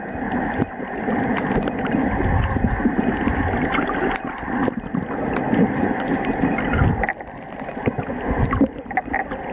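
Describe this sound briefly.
Muffled underwater water noise picked up through a submerged waterproof camera's microphone: a steady dull rumble and wash of moving water, with occasional low thumps and a few brief dips.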